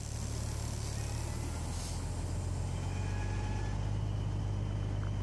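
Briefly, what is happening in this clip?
Car-carrier truck's diesel engine running with a steady low drone, heard from inside the cab as the truck moves slowly.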